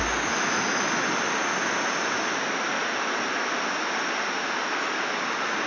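Steady, even rushing of surf on a beach, with a thin high whine over it that stops about five and a half seconds in.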